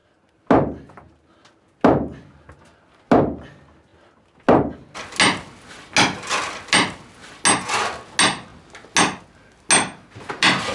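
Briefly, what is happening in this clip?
A hand hammer striking a steel chisel into rock, by hand, with a metallic ring on each blow.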